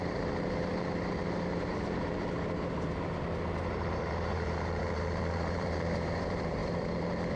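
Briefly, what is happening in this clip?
MAN LE280B truck's diesel engine running steadily while the truck drives.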